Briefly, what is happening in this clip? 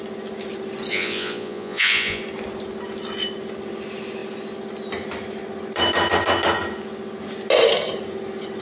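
A metal spatula knocks and scrapes against a stainless steel pan while spiced cauliflower is stirred.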